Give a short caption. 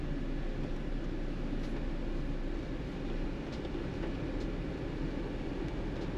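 Steady low engine and road noise inside a motorhome's cab as it rolls slowly in a queue, with a few faint ticks.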